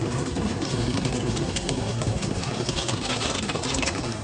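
Automatic car wash heard from inside the car: water spray and wash brushes beat on the windows and body in a dense, steady patter of small hits over a low rumble.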